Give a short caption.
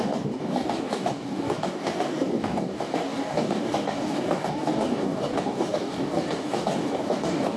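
A long freight train of loaded open box wagons rolling past, its wheels clattering over the rail joints in a steady clickety-clack.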